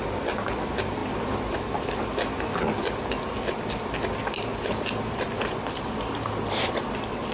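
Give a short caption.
Close-miked chewing with small crunches as the last fried scraps are picked from the plate and eaten.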